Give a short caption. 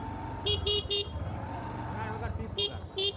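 A vehicle horn honking in groups of quick short beeps.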